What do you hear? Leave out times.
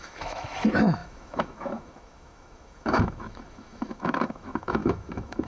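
Hard plastic tool cases knocking and clicking against each other and the drawer as they are handled and shifted in a packed toolbox drawer: a scatter of sharp knocks.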